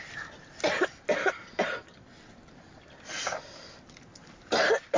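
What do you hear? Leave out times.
Coughs and throat clearing, with sips and sharp clinks of steel plates and cups, during a meal around a fire.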